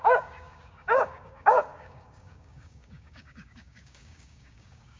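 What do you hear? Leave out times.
A squirrel dog barking at the foot of a tree, in short sharp barks that come singly and in quick runs of three to five. This is a tree bark, the sign that the dog has a squirrel treed.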